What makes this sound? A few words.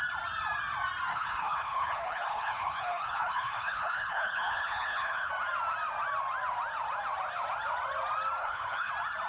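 police siren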